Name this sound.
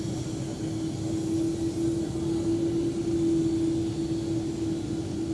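aircraft engine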